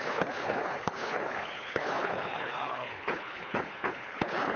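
Firework fountain (a 'volcano') hissing steadily, with about ten sharp cracks and pops scattered irregularly through it from crackling effects.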